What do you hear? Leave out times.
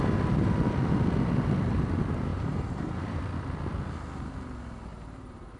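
Ducati Multistrada 1200 V-twin being ridden at highway speed in the rain, heard from inside the helmet: loud wind and wet-road noise over the engine.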